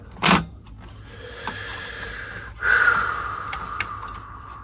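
A sharp metallic click, then the Minisforum MS-01 mini PC's metal internal tray sliding along its rails in the chassis with a scraping rub that drops slightly in pitch.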